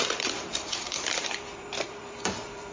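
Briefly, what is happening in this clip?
Trading cards being handled and sorted by hand.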